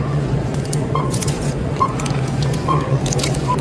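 Self-checkout barcode scanner beeping as items are scanned: five short beeps about a second apart. Under them runs a steady low hum, with brief rustling of plastic between beeps.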